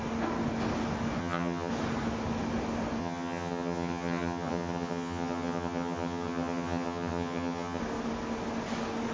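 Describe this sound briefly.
Subway station ambience: a steady low mechanical hum with a constant tone.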